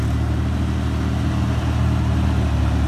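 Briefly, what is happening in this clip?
SUV engine pulling under load up a steep dirt climb, a steady low note that grows louder as the vehicle approaches.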